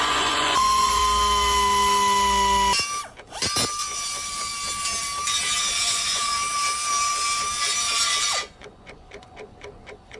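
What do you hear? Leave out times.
Power tools working the car's front-end metal: a long hissing stretch of cutting.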